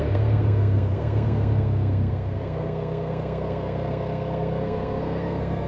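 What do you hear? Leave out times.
Triumph Tiger 1200's inline three-cylinder engine through its stock exhaust, heard from the saddle while riding.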